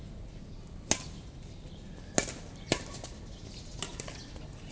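Badminton rackets striking a shuttlecock in a fast rally: a sharp hit about a second in, two more in quick succession about halfway through, and fainter hits near the end.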